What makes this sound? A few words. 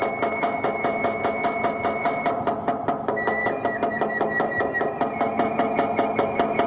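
drum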